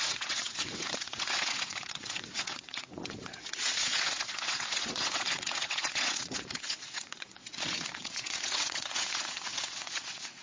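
A plastic packet of dry fishing groundbait crinkling and rustling as it is handled and the dry mix is poured out, in several spells with short pauses.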